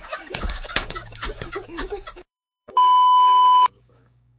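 Voices and laughter from an inserted video clip, cut off abruptly about two and a half seconds in. Half a second later a loud, steady, high bleep tone of the censor-beep kind sounds for about a second and stops sharply.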